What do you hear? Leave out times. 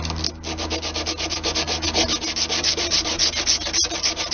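Sandpaper rubbed quickly back and forth by hand on the edge of a wooden shelf board, in runs broken by several short pauses.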